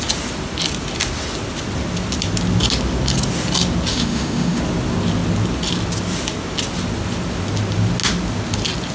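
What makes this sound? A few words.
hands on card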